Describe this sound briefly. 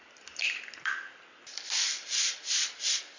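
Kitchen prep sounds: a few sharp knocks of a container and glassware on the counter, and an egg cracked into a glass measuring cup.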